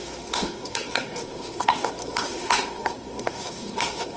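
A sheet of printed paper being rolled up into a tube by hand: irregular crisp paper ticks and rustles, about two a second, over a faint steady hum.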